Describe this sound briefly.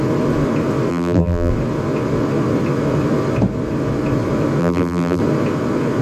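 Steady low rumble and hum inside a car's cabin, the car idling in traffic, with a few dull, muffled thumps of fireworks bursting outside.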